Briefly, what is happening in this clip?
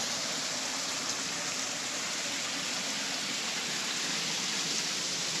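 Small forest stream running over mossy rocks and little cascades, a steady rushing and trickling of water.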